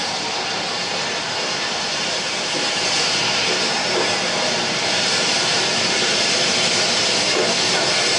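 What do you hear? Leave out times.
Steam locomotive whistle blowing a chord in two blasts.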